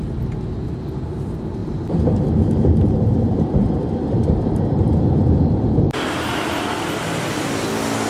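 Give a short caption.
Edited street ambience in three parts. First a steady hiss of a wet street with traffic.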